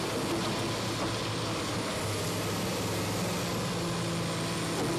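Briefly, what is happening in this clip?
Komatsu tracked excavator's diesel engine running steadily under load as the boom and bucket work at the wall, its low hum dipping and returning now and then.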